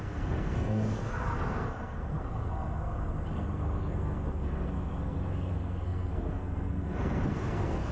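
Car driving at speed: engine running under steady throttle with road and wind rush. A steady engine drone is clearest from about one and a half seconds in, and the rushing noise rises again near the end.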